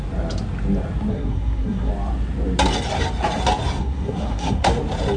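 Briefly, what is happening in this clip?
Kitchen utensils clinking and knocking against dishes.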